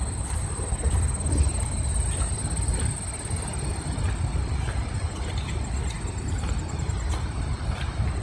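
Footsteps on a gravel path over a steady low rumble, with a faint high steady whine.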